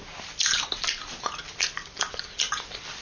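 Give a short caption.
Hubba Bubba bubble gum being chewed close to the microphone.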